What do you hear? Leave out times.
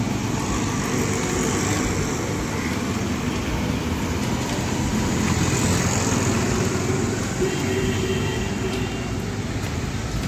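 Steady street traffic noise, with motor scooters and other vehicles running past on a wet road.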